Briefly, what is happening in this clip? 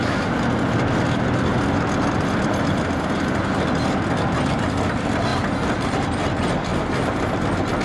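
Volvo tracked excavator travelling, its diesel engine running steadily under a continuous clatter of steel track links.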